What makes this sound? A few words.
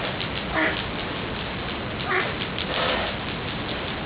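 duck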